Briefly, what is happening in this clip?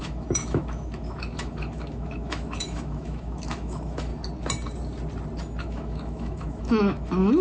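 Close-up eating sounds of soba noodles being slurped and chewed, with scattered light clicks of chopsticks against a ceramic dipping bowl.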